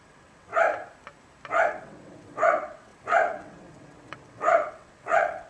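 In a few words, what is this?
dog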